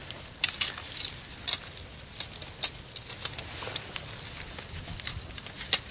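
Scattered light crackles and small clicks of dry grass and the trap's metal being handled as a trap is set by hand, with a few sharper clicks standing out.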